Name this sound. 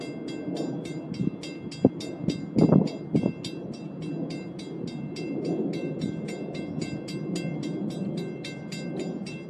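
crossing bell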